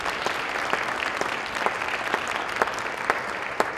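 Audience applauding, a dense steady clapping with single sharp claps standing out.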